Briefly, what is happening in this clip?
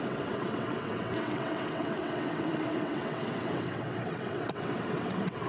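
Car engine running steadily as the tyre creeps over heart-shaped wax tealight candles on asphalt.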